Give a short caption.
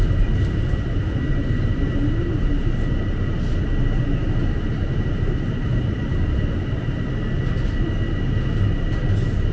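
Toronto subway train running through the tunnel, heard from inside the car: a steady rumble of wheels on track with a thin, steady high whine over it.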